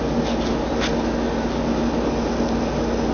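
Steady low hum with a hiss of background noise, and two or three faint clicks about half a second in.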